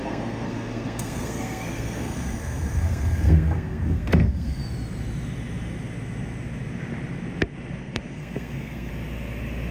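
Yokohama Municipal Subway 3000R train standing at the platform with its equipment humming steadily. Its doors slide shut with a rumble and a knock about three and a half seconds in, followed by two sharp clicks.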